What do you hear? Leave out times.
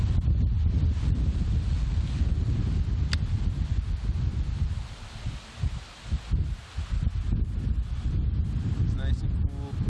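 Wind buffeting the camcorder's microphone outdoors: a loud, low rumble that comes in gusts and eases off briefly a few times.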